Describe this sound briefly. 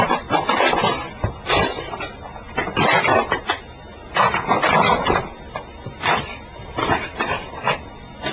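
A model Leopard tank being crushed under sneakers: irregular cracks, snaps and crunches of breaking pieces as the shoes tread and grind on it.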